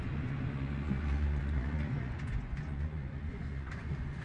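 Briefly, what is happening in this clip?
Mercedes-Benz OM936LA Bluetec6 inline-six diesel of an O500U city bus, heard from inside the passenger cabin while the bus is driving.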